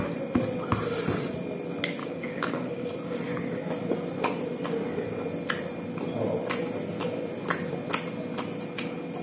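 Close-up eating sounds: wet chewing and lip smacks of rice and beef curry, with fingers squishing and mixing the rice on the plate, heard as many short clicks.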